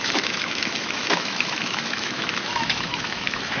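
Rain pattering steadily, with many scattered sharp ticks of single drops.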